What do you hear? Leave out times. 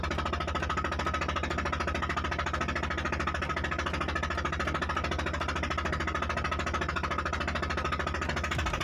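Boat engine running steadily at cruising speed with a rapid, even knocking beat, the boat under way.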